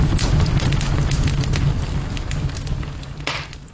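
Fireplace fire crackling, with scattered sharp pops over a low rumble, fading out toward the end, with one louder pop just before it dies away.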